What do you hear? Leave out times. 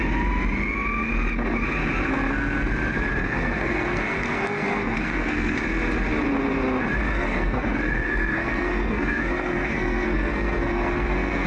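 Dirt Late Model's V8 engine running, heard from inside the car's cockpit at low track speed.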